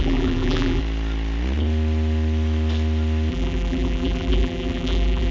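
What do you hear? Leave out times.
Truck-mounted sound system playing a loud, sustained low bass tone through its subwoofer cabinets during a sound check.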